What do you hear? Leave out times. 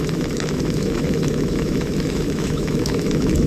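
A steady low rumble.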